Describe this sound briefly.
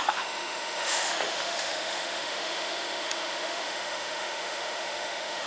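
Microwave oven running with a light bulb glowing inside: a steady hum made of several low tones.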